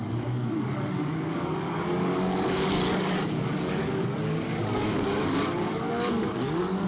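Several stock cars' engines racing together, their pitches rising and falling as they accelerate and lift off, with a brief rush of noise about three seconds in.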